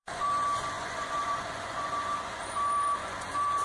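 A vehicle's reversing alarm beeping at an even pace, five single-pitched beeps a little over one a second, over a faint background hum.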